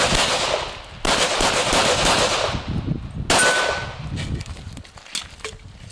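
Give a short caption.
Pistol shots fired in quick strings of several rounds each.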